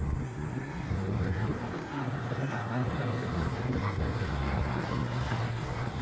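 Four-engine turboprop aircraft flying low overhead: a loud, steady engine and propeller drone that gets deeper and heavier about halfway through.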